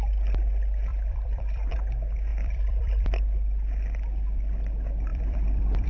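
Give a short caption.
San Francisco cable car: a steady low rumble with scattered knocks and clicks.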